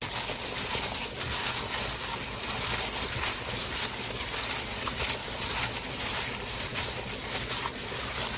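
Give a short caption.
Wet squishing and plastic crinkling from a plastic-gloved hand kneading seasoned raw chicken breasts in a glass bowl, a steady crackly sound that goes on with no break.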